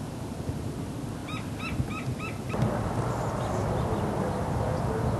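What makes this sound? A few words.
bird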